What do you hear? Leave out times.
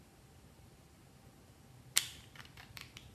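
Small clicks and taps from a glass nail polish bottle and its plastic brush cap being handled.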